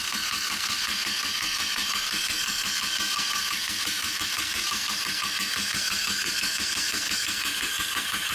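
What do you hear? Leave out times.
Small DC motor spinning the eccentric rotor of a homemade wooden centrifugal-drive cart, shaking it along the table.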